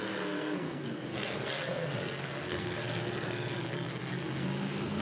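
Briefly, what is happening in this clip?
Several demolition-derby minivans and small trucks revving hard, their engine notes rising and falling over one another, with occasional sharp crashes of the vehicles ramming each other.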